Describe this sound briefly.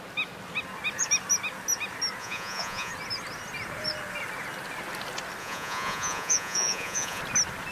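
A flock of waterbirds calling: a dense chorus of goose-like honking.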